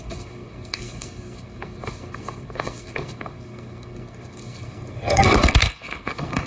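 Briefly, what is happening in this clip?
A sheet of white paper being folded and creased by hand on a tabletop: scattered rustling, sliding and scraping as fingers press the folds flat.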